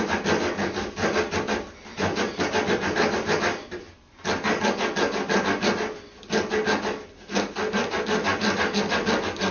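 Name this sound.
hand saw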